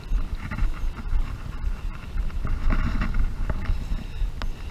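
Low rumble of wind on the camera's microphone, with scattered faint crackles and a single sharp click about four and a half seconds in.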